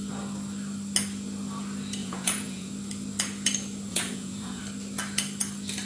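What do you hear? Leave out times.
Irregular light clicks and taps of a utensil against a small ceramic bowl as chopped spring onion is scraped out of it onto the mince.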